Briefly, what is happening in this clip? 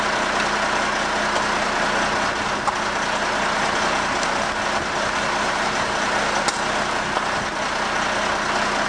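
A burning truck.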